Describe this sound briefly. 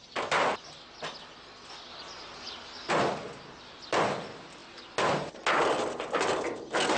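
A heavy steel blade chopping into a scrapped car's sheet-steel roof: about nine hacking blows, each a sharp metallic crunch that rings off briefly.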